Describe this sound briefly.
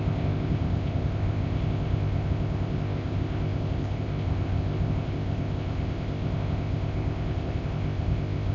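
Inside a passenger train coach arriving at a station: a steady low rumble with a constant hum.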